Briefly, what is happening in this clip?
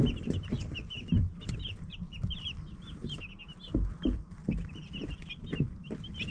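A brood of baby chicks peeping without pause, many short high chirps overlapping, with scattered soft low thumps among them.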